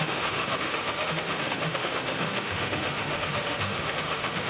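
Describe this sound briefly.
Countertop blender running steadily at speed, pureeing cooked, softened apples and spices into smooth apple butter.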